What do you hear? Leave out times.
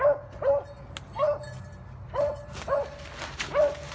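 Beagle baying while trailing a rabbit's scent.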